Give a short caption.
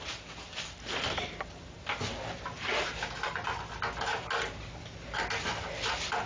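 Small single-cylinder 2 hp tiller engine being pull-started cold.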